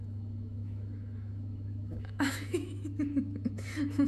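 A steady low hum throughout. About halfway through, a woman laughs softly in breathy bursts for a couple of seconds.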